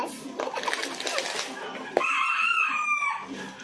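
A loud bird call: one call about a second long that starts abruptly just past the middle and dips slightly in pitch at its end.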